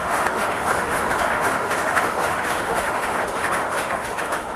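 Audience applauding: many hands clapping in a dense, even patter that eases slightly near the end.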